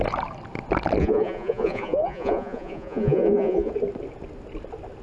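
Churning water and rising air bubbles heard underwater through a submerged camera, muffled and gurgling, louder in the first second and again about three seconds in.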